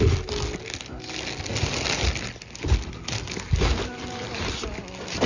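Plastic bag crinkling and rustling, with cardboard scraping, as a plastic-wrapped hoodie is handled and pulled out of a cardboard shipping box. There is a sharp knock about five seconds in.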